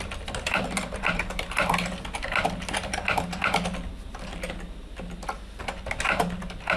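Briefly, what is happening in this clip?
Typing on a computer keyboard: irregular keystrokes as a sentence is typed.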